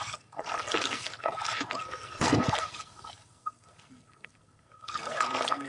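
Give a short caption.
Shallow seawater splashing and sloshing.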